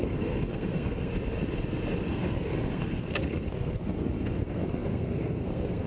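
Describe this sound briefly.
Motorcycle riding at steady road speed, its engine and the rushing wind on the bike-mounted microphone blending into one continuous low roar.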